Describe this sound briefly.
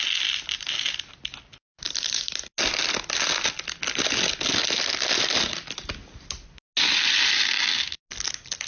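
Small beads rattling and pouring into hard plastic bead-organizer boxes, heard as a run of short handling clips that start and stop abruptly.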